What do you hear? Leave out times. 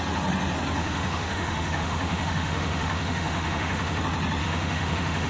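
HMT 1811 tractor's diesel engine idling steadily.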